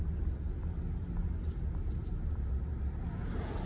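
Steady low rumble of a car driving slowly on a paved road, heard from inside the cabin: engine and tyre noise with no sudden events.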